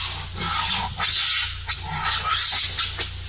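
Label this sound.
monkey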